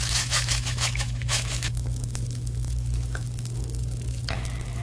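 Popping candy sprinkled from its paper packet onto green melon jelly, crackling densely for about a second and a half and then popping in sparse faint ticks. One louder short crackle comes near the end.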